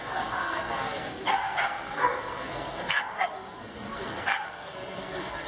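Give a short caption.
Dogs barking in many short, sharp barks scattered throughout, over the chatter of a crowd.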